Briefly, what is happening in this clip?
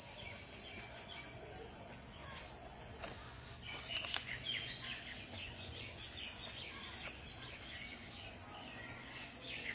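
Steady high-pitched drone of insects, with scattered bird chirps over it.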